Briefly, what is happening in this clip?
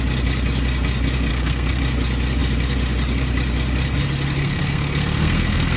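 12-valve Cummins diesel in a 1993 Dodge W250 on a cold start.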